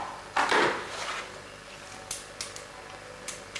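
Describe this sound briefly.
Metal hand tools and small metal parts clinking and clattering as they are handled and set down, in irregular clusters of knocks.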